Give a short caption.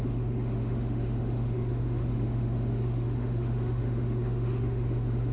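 Combine harvester running steadily while picking up and threshing a swathed crop, heard from inside the cab: an even, unchanging low drone.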